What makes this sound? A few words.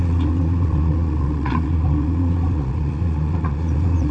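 backhoe loader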